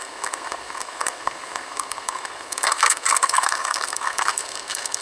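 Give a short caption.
Plastic housing of a plug-in power meter handled and fitted back together by hand: scattered light clicks and taps.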